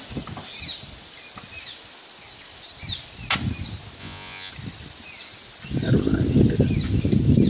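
Steady high-pitched insect drone with a bird repeating short falling chirps about twice a second. A single sharp click comes about three and a half seconds in, and a low uneven rumble joins from about six seconds in.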